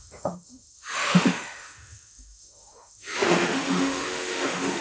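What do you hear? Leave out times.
Steel trowel scooping a dry, powdery cement-and-stone mix and tipping it into a plastic bucket.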